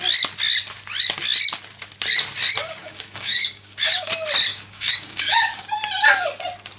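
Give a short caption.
A cockatiel's wings flapping and its body thrashing against the newspaper floor of its cage during a seizure-like fit from lead poisoning.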